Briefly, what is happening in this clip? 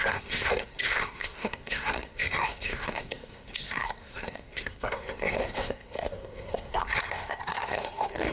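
Chunks of hard clear ice being bitten and crunched between the teeth: a dense, irregular run of sharp cracks and crunches.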